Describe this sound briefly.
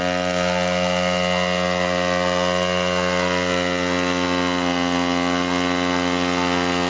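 Hybrid multirotor's 60 cc gasoline engine and propellers running at a steady, even drone while the craft hovers, with no change in pitch or loudness.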